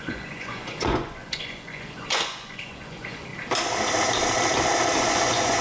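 A few sharp knocks of kitchen things, then about two-thirds of the way in an electric mixer starts and runs steadily, mixing key lime juice into a pie filling.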